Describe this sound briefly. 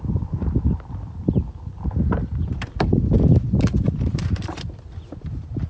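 Footsteps crunching on gravel in an uneven series of clicks and scuffs, over an irregular low rumble.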